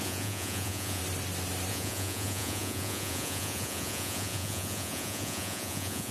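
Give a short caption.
Small motorboat's engine running steadily under way, a constant low hum, with rushing wind and water noise over it.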